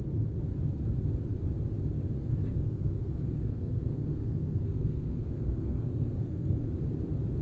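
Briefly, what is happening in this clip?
Steady low rumble inside the cabin of an Embraer airliner climbing after takeoff: jet engine and airflow noise heard from a window seat.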